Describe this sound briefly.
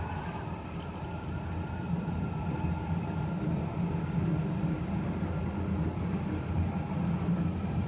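Inside a Kawasaki-built SMRT C751B metro train running on the track: a loud rumble of wheels on rail, with the electric traction motors' whine slowly falling in pitch as the train slows.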